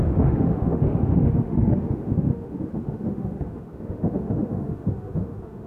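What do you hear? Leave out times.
Thunderstorm.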